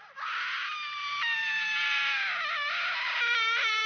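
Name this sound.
scream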